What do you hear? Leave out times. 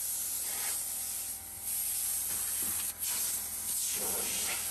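Compressed-air blow gun on an air hose hissing: three short blasts.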